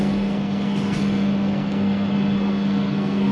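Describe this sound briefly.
Steady machine hum with a low drone, growing slowly louder.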